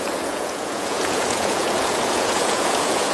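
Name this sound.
stream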